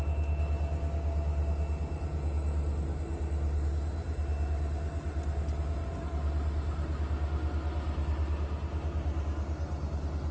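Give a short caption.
EMD GP40-2 diesel locomotives running close by with a loud, steady low rumble.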